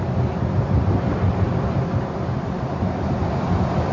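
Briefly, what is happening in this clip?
Steady rumble of a vehicle travelling at highway speed, heard from inside the vehicle, swelling and easing a little.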